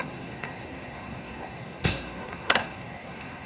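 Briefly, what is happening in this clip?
A metal ladle clinks and knocks against a large aluminium stockpot of stew as it is worked and set down. There are a few light clicks.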